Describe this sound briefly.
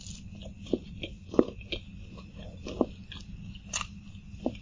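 Close-miked chewing of a mouthful of fuchka (pani puri).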